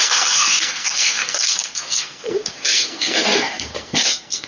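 Paper sheets and a clear plastic packet holding a brass photo-etch fret rustling and crinkling as they are handled.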